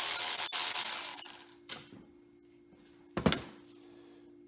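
Cordless electric ratchet running as it spins a grease-covered bolt out of a Ford Model T differential housing, then stopping about one and a half seconds in. A loud knock follows about three and a half seconds in, over a faint steady hum.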